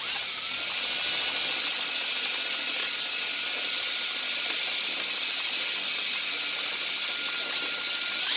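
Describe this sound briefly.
Power drill driving a hand-cranked ceramic burr coffee grinder through a 3D-printed adapter: two short blips.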